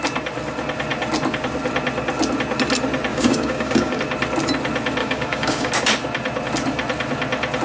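A small machine running with a steady, rapid ticking clatter, with a few sharper knocks and clicks of metal being handled, the loudest about five and a half seconds in.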